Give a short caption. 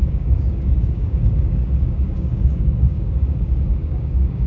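Steady low rumble inside the cabin of an Airbus A319-112 taxiing after landing: its CFM56 engines at idle and the wheels rolling over the taxiway.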